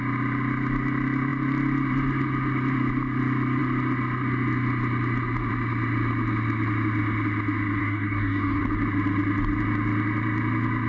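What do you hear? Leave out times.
Honda CB500F's parallel-twin engine running steadily while riding, its pitch drifting slowly up and down with the throttle.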